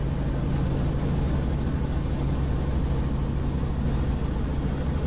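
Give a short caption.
Helicopter in flight: a steady drone of engine and rotor with a constant low hum.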